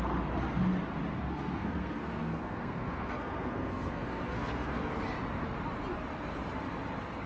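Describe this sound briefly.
Street traffic noise.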